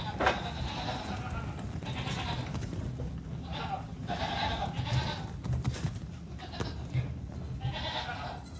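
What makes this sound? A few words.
goat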